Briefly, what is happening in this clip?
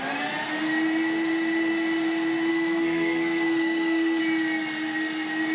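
Electric meat grinder's motor starting up with a rising whine that settles into a steady hum while it grinds ramson, salted pork fat and garlic.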